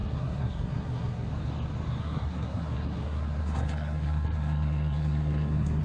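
A motor vehicle engine running with a steady low hum, over general city street traffic noise.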